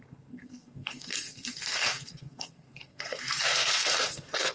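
Foil wrapper of a hockey card pack being torn open and crinkled by hand. There are two bursts of crackling, about a second in and again from about three seconds in, the second longer and louder.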